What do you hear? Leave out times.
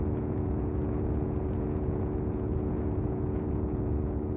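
Honda CG 160 Titan's single-cylinder engine running steadily at high revs near top speed, under heavy wind rush.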